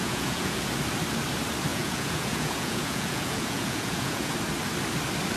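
Creek water spilling in small falls over low rock ledges: a steady, even rush of water.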